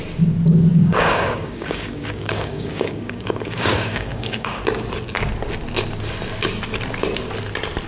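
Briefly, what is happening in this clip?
Close-miked chewing with crisp, irregular crunching bites of crispy fried food, in an eating-sound recording.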